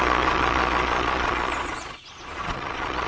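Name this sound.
tractor engine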